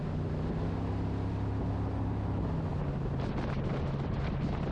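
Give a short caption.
Jet boat running under way, its engine a steady drone whose pitch shifts a few times, with wind buffeting the microphone.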